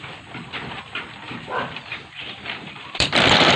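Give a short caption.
A hand stirring a basin of wet cockles and sea snails, the shells clattering and grinding against each other in three long bouts with quieter pauses between.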